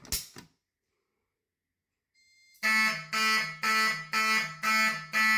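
A Fire-Lite BG-12 pull station clicks as its handle is pulled down. After about two seconds a fire alarm horn starts sounding in even pulses, about two a second, the march-time pattern from the panel's NAC encoder.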